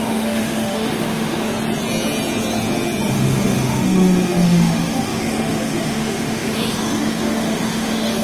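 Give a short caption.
Electric T-blade hair trimmer running with a steady buzz while cutting short hair.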